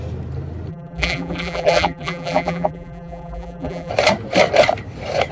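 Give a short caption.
Sewer inspection camera head with centering guides knocking and scraping against the pipe as it is pushed along.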